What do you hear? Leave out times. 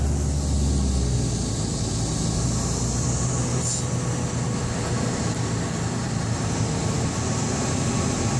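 Train passing close by: a steady rolling rumble and rattle.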